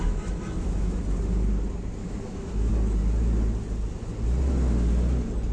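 A passenger bus heard from inside the cabin while on the move: a loud, low engine rumble and road noise, swelling and easing a few times.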